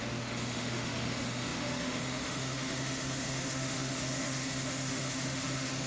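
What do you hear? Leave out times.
Maybach V12 diesel engines of a DB V200 diesel-hydraulic locomotive running steadily and loud during a static engine run.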